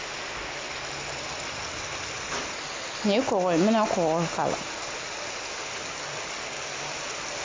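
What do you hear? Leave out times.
Steady sizzle of food frying in a pan.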